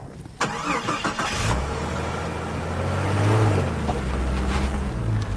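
A car driving, heard from inside the cabin: steady road noise comes in suddenly about half a second in, with a low engine hum that swells a little midway.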